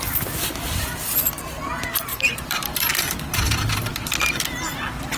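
Coins clinking and being fed into a drink vending machine: a run of sharp metallic clicks, the loudest about two and a half seconds in.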